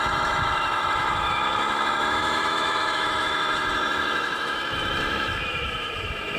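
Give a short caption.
Remote-control scale model Caterpillar D9 bulldozer running and crawling over gravel. Its drive gives a steady whine of several tones that rises and falls in pitch as it moves.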